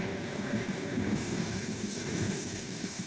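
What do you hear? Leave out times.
Freight train's open-top wagons rolling past close by behind an electric locomotive: a steady rumble with irregular clatter of the wheels, easing off slightly as the train goes by.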